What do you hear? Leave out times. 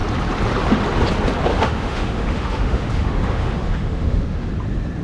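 Small sea waves lapping and washing over shoreline rocks, with wind rumbling on the microphone.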